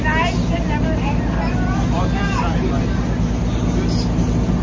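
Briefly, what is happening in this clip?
Boat's engine running at a steady drone under way.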